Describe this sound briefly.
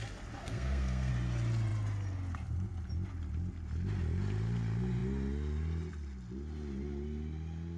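Rally car engines driven hard on a stage, revving high and dropping back at each gear change: first a Peugeot 106 approaching.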